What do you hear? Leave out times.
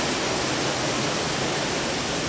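Stream water rushing over rocks in a steady, loud rush.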